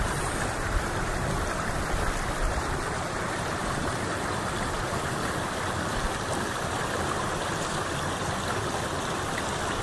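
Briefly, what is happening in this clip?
Steady rushing of flowing water.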